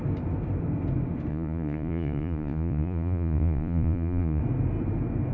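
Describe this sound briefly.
Steady low rumble of a car's engine and tyres heard from inside the cabin while it drives slowly.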